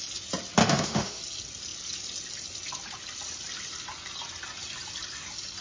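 Kitchen faucet running steadily into a stainless steel sink, the stream splashing over a whole fish being rinsed by hand. A few loud knocks come about a second in.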